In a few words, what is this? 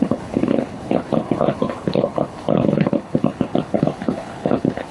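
fireworks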